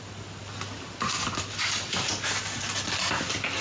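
Paperback picture book being handled and a page turned: after about a second of quiet, a run of soft papery rustles and small clicks.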